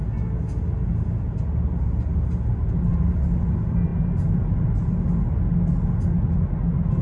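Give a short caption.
Cabin noise of a Volkswagen T-Roc 2.0 TDI cruising at steady speed.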